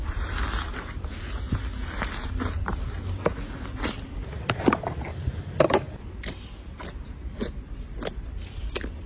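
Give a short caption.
Slime being pressed and squished by hands.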